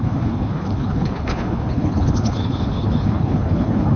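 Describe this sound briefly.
Airbus A350-900 airliner on final approach, its Rolls-Royce Trent XWB engines a low, distant rumble that slowly grows louder as it nears.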